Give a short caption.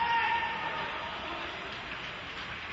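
Live ice hockey in a small arena under a steady hiss of rink noise.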